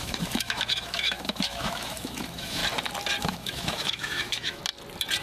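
Hands squelching and slapping raw quail pieces through a thick, wet masala paste in a large metal pot, mixing them to marinate. The sound comes as an irregular run of wet slaps and smacks.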